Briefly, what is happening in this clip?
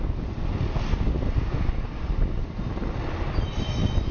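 Railway track tamping machine working on the line: a dense, heavy mechanical rattle and drone of its vibrating tamping units and engine.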